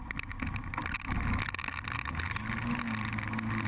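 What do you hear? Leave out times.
Single-cylinder ATV engine running under way.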